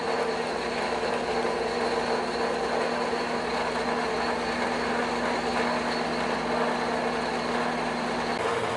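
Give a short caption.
Klutch 4x6 horizontal metal-cutting bandsaw running, its blade cutting through a vise-clamped stack of steel plate scales. The steady whine of the cut.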